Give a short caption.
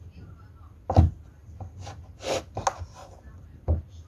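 Large chef's knife slicing through a block of cheese on a wooden cutting board, the blade knocking dully against the board at irregular intervals, with soft scraping between the cuts.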